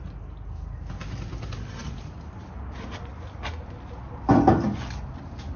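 A metal baking tray being handled and carried, with scattered light clicks and one short clatter about three-quarters of the way through.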